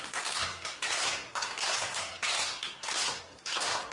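A teacher and a class of children clapping their hands together in a rhythmic pattern, about two claps a second: a classroom signal to stop work and pay attention.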